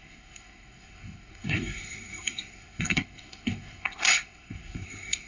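Small metal clicks and fingertip rustling as an Evva euro cylinder lock, with a shim in it, is handled during disassembly. There is one sharper click about four seconds in.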